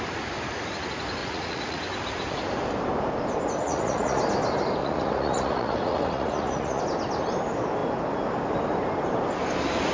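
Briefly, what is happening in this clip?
Outdoor ambience.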